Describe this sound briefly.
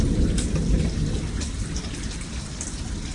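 Thunder rumbling continuously under steady rain.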